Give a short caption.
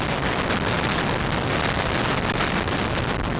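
Wind noise buffeting the onboard camera's microphone on a Honda NC700X motorcycle at highway speed, mixed with the bike's running and road noise.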